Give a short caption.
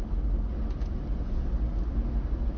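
A car driving on a snow-packed road, heard from inside the cabin through a dashcam: a steady low rumble of tyres and engine, with a few faint ticks.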